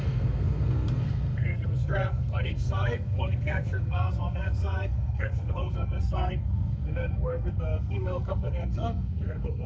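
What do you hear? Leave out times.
Fire hose being handled and folded on a concrete floor.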